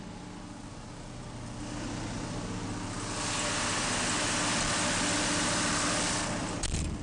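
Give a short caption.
John Deere 6068 six-cylinder diesel of a Wacker G160 generator set running steadily at its governed speed.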